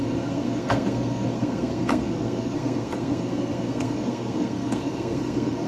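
Steady hum of a running desktop PC, with five light clicks roughly a second apart.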